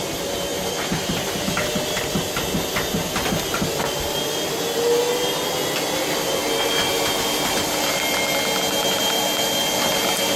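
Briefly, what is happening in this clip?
Faure FWF10141PS front-loading washing machine on its 800 rpm spin cycle.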